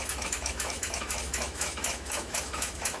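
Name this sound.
clock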